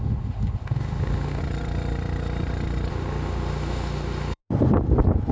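Steady hum and rumble of a running vehicle engine. After a short break about three-quarters of the way in, it gives way to gusts of wind buffeting the microphone.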